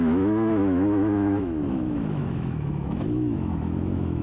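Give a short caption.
Onboard sound of a Yamaha YZ250F four-stroke single-cylinder motocross engine revving hard. It rises and falls in pitch again and again as the throttle is opened and closed through the gears, with brief dips when the rider backs off.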